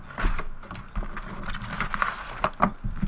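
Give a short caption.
Trading-card packs being pulled out of a cardboard hobby box and set down in stacks on a table: a papery rustle with several light knocks.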